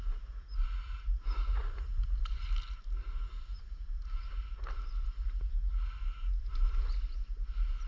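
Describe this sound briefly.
Stand-up paddleboard paddle strokes dipping and pulling through river water at an even, repeating pace, with water lapping at the board. A steady low rumble lies under it all.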